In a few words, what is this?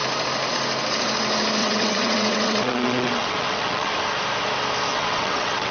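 wood lathe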